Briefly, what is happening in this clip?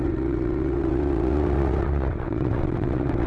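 Honda NC700's parallel-twin engine running under way on a gravel track.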